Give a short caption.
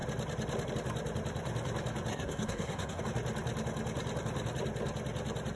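Computerized embroidery machine running steadily, its needle stitching rapidly and evenly through hooped fabric.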